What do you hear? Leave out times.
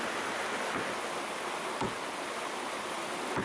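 Gränsfors Bruks axe chopping into a fallen conifer log.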